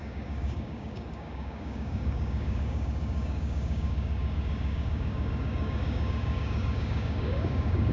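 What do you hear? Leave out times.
Freight train of tank cars rolling past.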